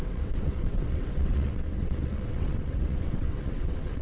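Heavy wind rumble on a motorcycle rider's camera microphone at road speed, with the motorcycle's engine running steadily underneath.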